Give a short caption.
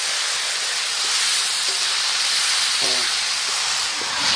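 Marinated duck meat with onions and spices sizzling in hot mustard oil in a large kadai (wok): a steady, even hiss of frying.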